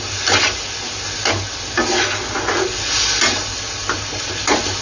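Ground onion, ginger-garlic and chili paste sizzling in hot oil in a kadai while a spatula stirs it, with about six scrapes of the spatula against the pan at uneven intervals. The masala is being roasted until its water cooks out and the oil separates.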